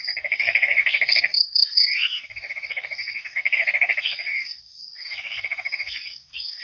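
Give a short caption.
A chorus of frogs calling in repeated pulsed bursts over a steady, high-pitched trilling of crickets.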